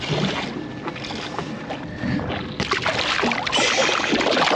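Water splashing and slapping at the surface beside the boat hull, starting about three seconds in and getting louder, as an inflated puffer fish is released and thrashes at the surface; before that, water lapping and wind on the microphone.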